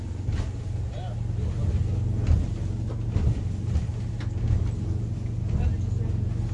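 A boat's engine running steadily, heard from inside the wheelhouse, with some indistinct voice over it; the sound cuts off suddenly near the end.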